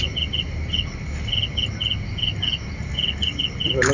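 Crickets chirping in short pulsed trills, about three a second, over a steady high insect drone. Near the end comes a quick flurry of rustling slaps as the hooked catfish thrashes on the line.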